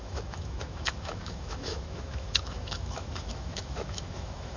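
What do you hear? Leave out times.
A person chewing and biting into crunchy food close to the microphone while eating spicy stir-fried frogs with raw vegetables.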